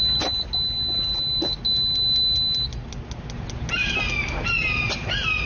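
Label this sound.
washing machine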